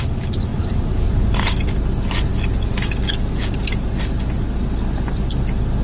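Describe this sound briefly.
A person chewing and biting food, with many short clicks through the chewing.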